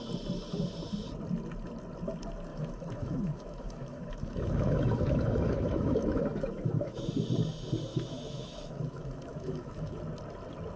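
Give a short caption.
Scuba diver breathing through a regulator, heard underwater.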